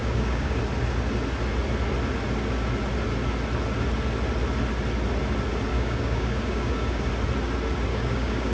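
Steady room noise: an even hiss with a low hum underneath and no distinct events.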